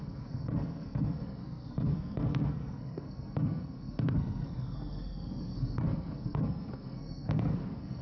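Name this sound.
fireworks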